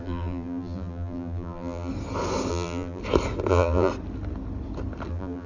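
A bite into a juicy pineapple spear, a cluster of wet crackling snaps about three seconds in, followed by faint chewing.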